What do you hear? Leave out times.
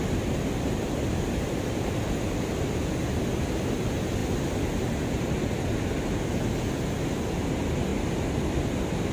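Steady rush of river water pouring over a low concrete weir and churning in the foam below it.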